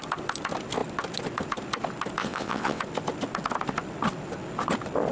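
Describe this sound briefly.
Chef's knife dicing cucumber on a wooden cutting board.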